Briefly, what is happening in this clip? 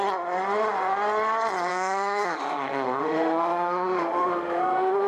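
Rally car engine at full stage pace, revs climbing through the gears and falling again and again.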